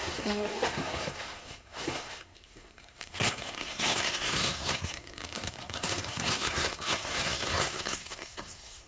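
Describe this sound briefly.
Bunches of resin charms on metal rings, with small bells attached, jangling and clinking as they are handled, on and off with a few sharp clacks, along with some rustling.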